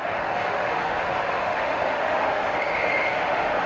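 Crowd applauding, a steady dense clapping that fades in at the very start, with a brief high call rising out of it about three seconds in.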